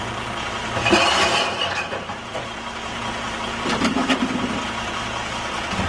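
Diesel engine of a Dempster Recycle One recycling truck on a WhiteGMC Xpeditor chassis idling steadily. About a second in, recyclables clatter as a bin is emptied into the side hopper, and around three and a half seconds in there are a few knocks as plastic bins are set down.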